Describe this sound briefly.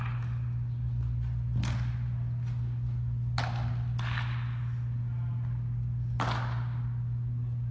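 Baseball fielding drill.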